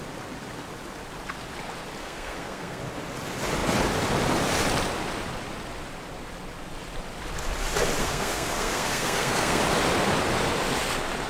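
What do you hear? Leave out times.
Small sea waves breaking and washing against a rock breakwater.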